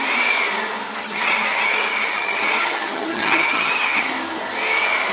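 Electric fan blowing steadily, a high motor whine in it wavering up and down about once a second.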